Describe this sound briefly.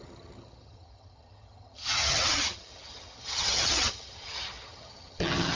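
Funke Bomben Raketen firework rockets: a sharp bang with a long rolling echo.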